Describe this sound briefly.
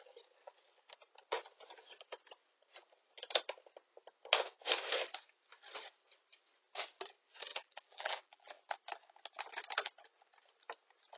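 Cardboard and plastic packaging of a Funko Pop vinyl figure box being opened and handled: irregular rustling, crinkling and sharp little clicks and taps as the figure is taken out.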